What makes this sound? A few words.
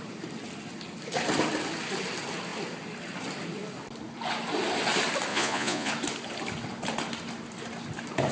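splashing water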